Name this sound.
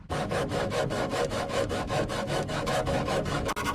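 saw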